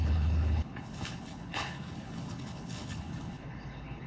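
A low steady hum that cuts off suddenly just under a second in. After it come a few light clicks and knocks, with one sharp click, the loudest sound, near the middle.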